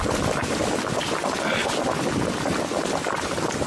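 Thick fish curry boiling in a large open pot: a steady bubbling with many small pops.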